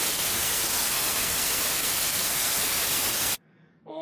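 Loud, steady television static hiss that cuts off abruptly about three and a half seconds in.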